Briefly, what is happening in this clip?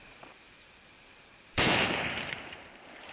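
A single .270 Winchester rifle shot with the 150-grain Federal Fusion bullet striking and bursting the water jugs and wet pack, heard from beside the target.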